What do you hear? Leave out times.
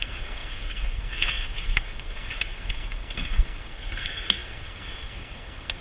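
Small water sounds against a plastic kayak hull.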